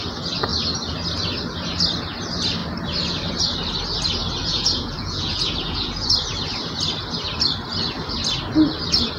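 Small birds chirping continuously, quick high chirps several a second, over steady low background noise.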